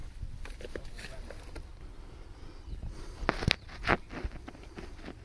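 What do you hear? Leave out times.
Irregular scuffs, rustles and clicks close to the microphone over a low wind rumble.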